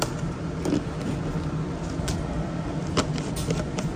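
Steady low hum with a few light clicks and taps of kitchen utensils.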